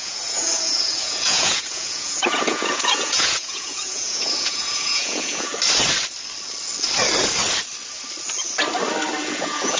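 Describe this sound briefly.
Electric miter saw making repeated crosscuts through wooden boards; several times its high motor whine falls away as the blade spins down after a cut. Between cuts there are sharp knocks and clatters of the wood being handled and set down.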